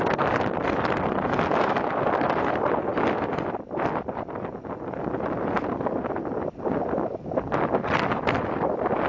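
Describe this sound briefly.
Wind buffeting the microphone, loud and gusting unevenly.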